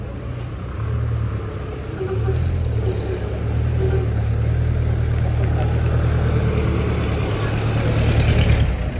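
Vehicle engines running in street traffic, with a steady low engine hum close by that swells loudest near the end as a jeepney alongside revs.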